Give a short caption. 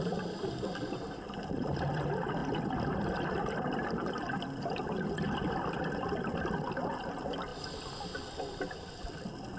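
Scuba diver breathing through a regulator underwater: steady bubbling and rushing of exhaust bubbles.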